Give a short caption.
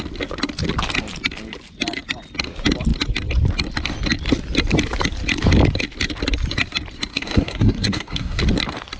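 A Weimaraner moving about and sniffing over gravel and grass, picked up by a camera on its collar: crunching, rustling and irregular thumps and knocks of the collar.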